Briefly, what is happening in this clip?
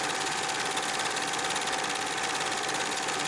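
Super 8 film projector running steadily, its mechanism giving a constant hum with a fine rattle underneath.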